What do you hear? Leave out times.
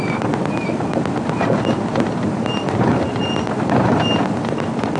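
Game-drive vehicle driving along a rough dirt track.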